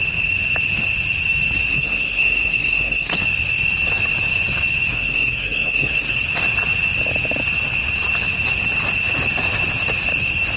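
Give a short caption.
Steady high-pitched insect drone, unbroken throughout, with scattered soft clicks and rustles from young macaques moving about on dry leaf litter.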